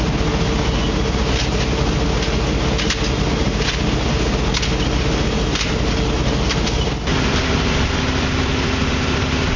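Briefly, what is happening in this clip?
Fire apparatus engines and pumps running at a fire scene: a loud, constant drone with a steady hum.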